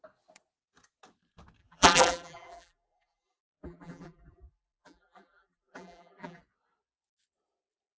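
Scattered knocks and clatter of wooden layout framing being handled, with one loud double thunk about two seconds in.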